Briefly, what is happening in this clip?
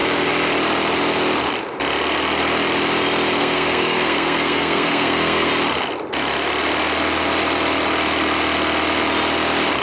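Sewing machine running at a steady high speed while stitching free-motion embroidery in a hoop.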